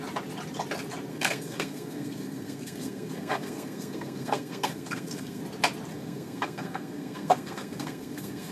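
Scattered light clicks and taps from Jack Russell–Chihuahua cross puppies scrabbling and playing in a plastic dog bed, with one sharper tap about seven and a half seconds in, over a steady low hum.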